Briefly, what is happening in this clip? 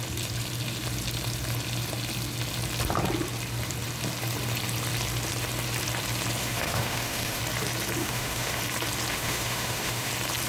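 Mutton pieces and sliced onions sizzling in hot oil on high heat as the meat sears, a steady frying hiss. A few short sharp knocks come now and then.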